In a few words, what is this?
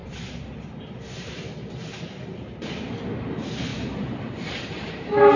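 horn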